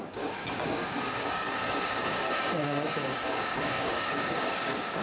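Hot-air heat gun switching on about a third of a second in and then blowing steadily: a rush of air with a thin steady whine, used to heat a thin wooden strip for bending.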